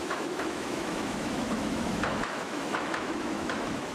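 Typhoon-force wind and driving rain, a loud, continuous rush. Irregular sharp knocks and rattles come through it every half second or so.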